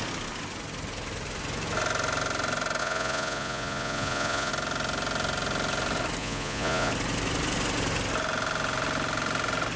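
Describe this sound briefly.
Land Rover Series 3's carburetted petrol engine running.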